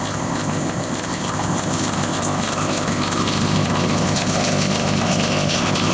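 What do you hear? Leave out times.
Diesel-electric locomotive's engine running steadily as it slowly propels tank wagons while shunting.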